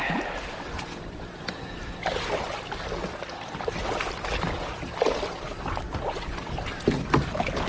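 Water splashing as a large jack crevalle thrashes at the surface, in uneven bursts.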